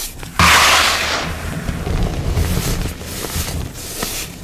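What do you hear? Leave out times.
Clumps of baking soda crunched and crumbled between the hands, a run of soft powdery crackles and squeaks.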